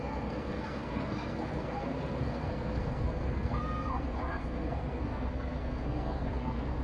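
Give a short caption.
Large diesel trucks rolling slowly past in a parade, their engines a steady low rumble.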